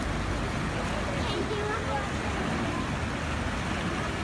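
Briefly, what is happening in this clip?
Steady rush of water from a fountain jet splashing onto rock and into a pool, with scattered voices of people around.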